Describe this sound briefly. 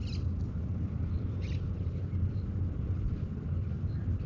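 Outdoor background sound.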